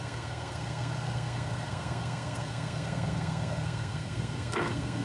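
Electric dog grooming clippers running with a steady low hum while trimming a Pomeranian's coat. About five seconds in there is one brief, sharp sound, the loudest moment.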